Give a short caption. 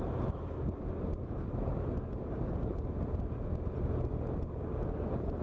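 Heavy wind noise rushing over the microphone while riding a BMW R1100RS motorcycle, with the bike's flat-twin boxer engine running steadily underneath.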